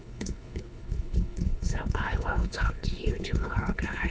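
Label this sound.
snow globe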